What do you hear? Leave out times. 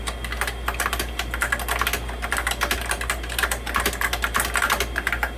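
Apple Lisa 2 keyboard being typed on.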